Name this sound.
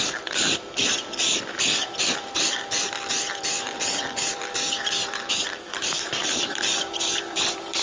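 spray can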